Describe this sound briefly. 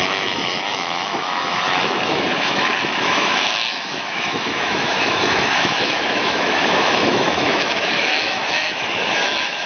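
A pack of 50 cc two-stroke motorcycle engines buzzing together, their pitches rising and falling as the riders rev and ease off through the course.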